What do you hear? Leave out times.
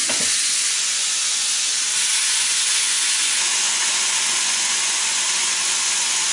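Beef patties sizzling on the hot ribbed plates of a Silvercrest SKGE 2000 electric contact grill.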